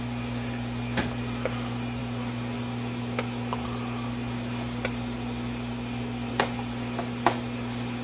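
Steady low hum from the running vintage Admiral 24A12 tube television, with a handful of irregular sharp ticks and clicks.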